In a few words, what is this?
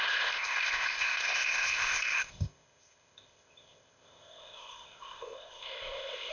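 applause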